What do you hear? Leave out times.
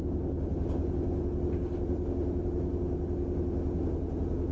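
Onboard sound of a resistance-controlled 413 series electric train (motor car KuMoHa 413-3).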